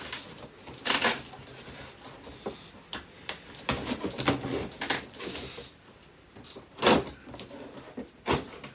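Cardboard box and packaging being handled and opened: irregular rustles, scrapes and knocks, with the loudest knock just past halfway.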